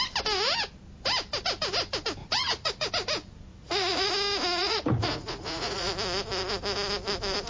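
Sweep glove puppet's squeaker voice: a string of high-pitched squeaks that swoop up and down in pitch. It comes in bursts, with a fast warbling run from about halfway through to the end.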